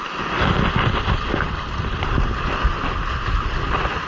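Water splashing and lapping against the hulls of a Hobie Cat sailing catamaran moving slowly in light wind, with wind on the microphone. There are a few sharp knocks in the first second and a half.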